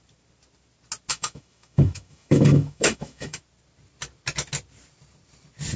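Hands handling a plastic 3D-printer extruder assembly: scattered light clicks and knocks of plastic parts and hardware. Two louder thumps come about two and two and a half seconds in, as the extruder is set down on the bench.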